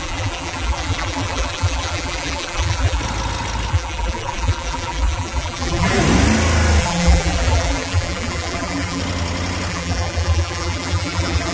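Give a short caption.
2012 Land Rover LR4's 5.0-litre V8 idling shortly after a cold start, with a fast, steady ticking/knocking noise from the engine.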